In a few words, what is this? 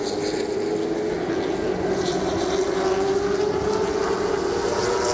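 race car engine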